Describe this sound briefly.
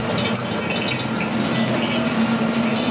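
A gas wok burner running steadily under oil and sauce sizzling in a carbon-steel wok while mapo tofu cooks. A steel ladle clinks and scrapes against the wok, and the sizzling flares up louder a few times.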